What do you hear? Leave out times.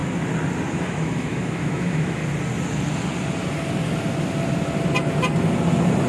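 Road traffic on wet pavement.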